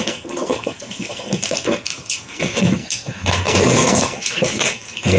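A taped cardboard parcel being opened by hand: packing tape scraped and picked at with a small tool, with crackling rustles and small knocks as the box is handled. The scraping gets louder and denser from about three seconds in.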